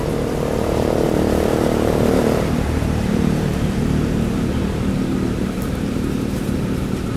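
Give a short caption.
A motor vehicle's engine passing by, over a steady low outdoor rumble.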